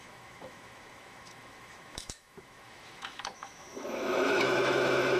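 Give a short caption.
A few light clicks and taps as a boring head is set with a hex key and the keys are laid down.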